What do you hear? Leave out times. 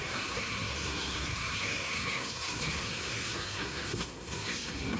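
Shop vacuum running steadily, its crevice nozzle sucking up metal drill shavings from the floorboards, with a few small clicks as chips rattle up the hose.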